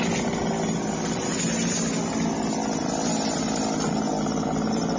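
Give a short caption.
Chainsaw engine running steadily at a constant high speed, one unbroken engine note.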